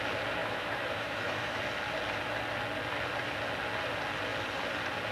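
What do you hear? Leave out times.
Steady rushing roar of the gas burner jets on a glassworking lathe, heating a large turning glass tube.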